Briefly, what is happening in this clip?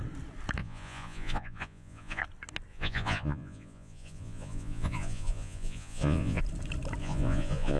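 Water noise heard underwater through a camera's waterproof housing: muffled, irregular sloshing and gurgling.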